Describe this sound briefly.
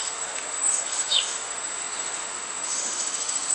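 An insect's steady high-pitched trill, with several short falling bird chirps over it.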